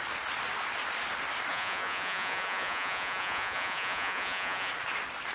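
Audience applauding steadily, then cutting off suddenly.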